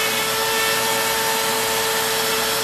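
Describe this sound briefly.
DeWalt compact router spinning a 5D Tactical end mill, cutting out the pocket of an 80% lower receiver held in a jig.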